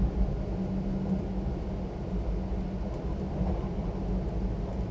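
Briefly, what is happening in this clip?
Steady low rumble of the Kintetsu 'Blue Symphony' electric train running along the line, heard inside the passenger cabin.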